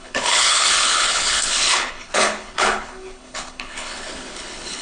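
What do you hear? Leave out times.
Drywall knife scraping along a corner bead in a series of strokes, some long and some short, squeezing excess joint compound out from under the bead.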